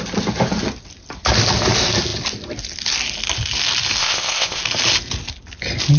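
Wrapping or packaging crinkling and rustling as jewelry pieces are dug out of a box by hand. It starts about one and a half seconds in, after a short lull, and goes on for several seconds.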